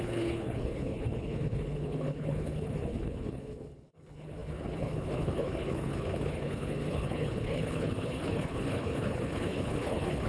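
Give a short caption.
Race car engine heard from an onboard camera at speed, its pitch climbing and dropping repeatedly through gear changes and lifts, over road and wind noise.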